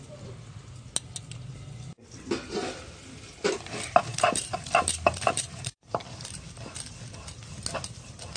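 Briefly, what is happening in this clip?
Poppy seeds and melon seeds being ground by hand on a scored stone slab with a stone muller (sil-batta): stone scraping and crunching against stone in irregular runs of quick strokes with short pauses.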